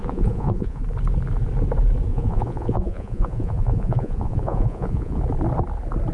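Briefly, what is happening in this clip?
Underwater sound through a submerged camera: a muffled low rumble of moving water with frequent small clicks and knocks.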